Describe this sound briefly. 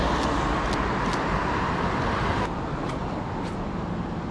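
City street traffic: cars passing on the road.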